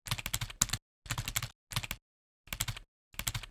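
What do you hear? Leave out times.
Computer keyboard typing.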